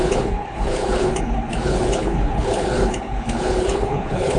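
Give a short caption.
Flatbed UV printer's print-head carriage shuttling back and forth over a phone case while printing a clear varnish layer.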